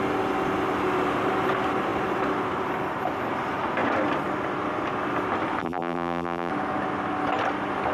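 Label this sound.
excavator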